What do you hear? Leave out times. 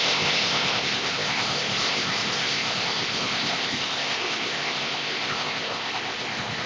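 Homemade sawmill band saw running steadily.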